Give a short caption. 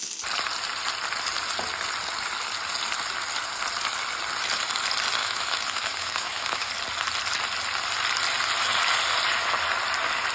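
Pork hocks sizzling in a hot pan.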